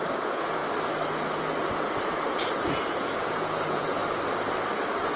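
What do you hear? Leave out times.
River water rushing over rocky shoals, a steady noise.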